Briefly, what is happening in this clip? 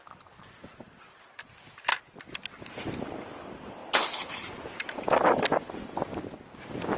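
Brush crackling and rustling as the gorse scrub is pushed through, with a dog's calls among it.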